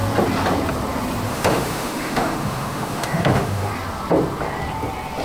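Jerk chicken sizzling on a charcoal grill grate, with about half a dozen sharp, irregular clicks of metal tongs on the grate and the meat as pieces are turned.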